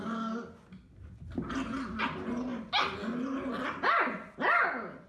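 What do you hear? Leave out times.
Seven-week-old beagle puppies play-growling and yapping.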